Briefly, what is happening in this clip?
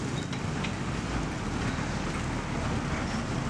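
Road traffic on a bend: trucks, cars and motorcycles passing one after another, engines running and tyres on asphalt.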